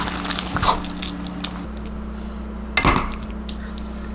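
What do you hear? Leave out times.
Kitchen cooking sounds: dishes, a pan and utensils clink and knock now and then over a steady low hum.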